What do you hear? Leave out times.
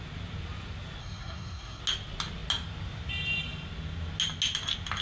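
A spoon clinks against a small glass bowl as salt is tapped out of it into a pot of cutlet mixture.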